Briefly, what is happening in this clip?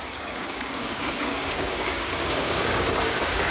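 O gauge model train running along the layout's track.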